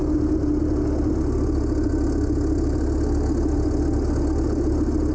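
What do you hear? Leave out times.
Caterpillar D7 3T crawler dozer's diesel engine running steadily as the machine travels.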